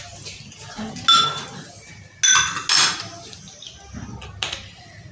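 Metal spoon clinking against a glass blender jar: four sharp clinks, the first with a short ringing tone.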